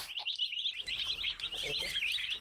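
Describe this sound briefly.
Baby chicks peeping continuously, many high cheeps overlapping without a break.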